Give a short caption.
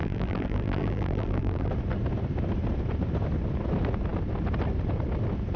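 Steady wind buffeting on the microphone aboard a small open motorboat under way, with water rushing along the hull.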